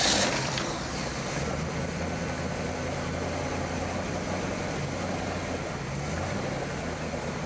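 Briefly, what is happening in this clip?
A 1976 Sidewinder jet boat's 455 Oldsmobile V8 running under way, its pitch rising on the throttle several times.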